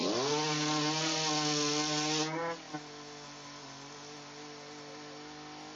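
Small gas-powered top-handle carving chainsaw running at high throttle, its pitch dipping briefly and climbing back, then dropping abruptly about two and a half seconds in to a quieter, steady lower speed.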